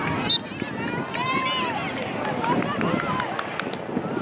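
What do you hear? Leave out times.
Several people's voices calling and shouting across an open soccer field, overlapping one another.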